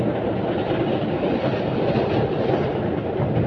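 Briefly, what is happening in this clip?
LVS-86K articulated tram running along the track at speed, heard through an open window vent: a steady rolling rumble of wheels on rails with scattered short clicks.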